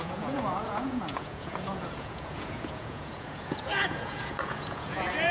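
A cricket bat striking a leather ball, with one sharp crack about four and a half seconds in, among players' distant voices and calls, which grow louder after the shot.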